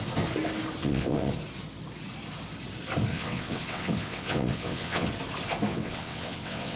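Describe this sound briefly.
Kitchen tap running steadily into the sink.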